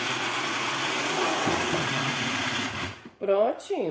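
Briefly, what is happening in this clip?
Small household blender grinding coarse salt with citric acid into fine lemon salt: a loud, steady motor whir whose pitch shifts a few times as the load changes.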